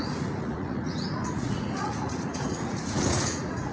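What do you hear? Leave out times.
Alexandrine parakeets giving a few faint, short high chirps.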